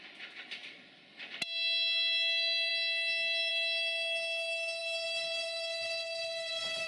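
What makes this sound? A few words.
train horn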